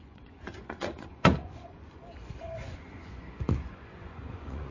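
Car battery being lifted out of its tray, its case knocking and clunking against the tray and nearby parts. The loudest knock comes about one and a half seconds in, and a duller thud follows a couple of seconds later.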